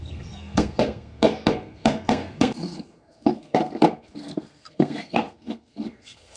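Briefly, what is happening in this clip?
Sharp metallic clacks and knocks from a homemade magnetic welding holder being handled on a bench and snapping against a steel pipe and a flat steel bar.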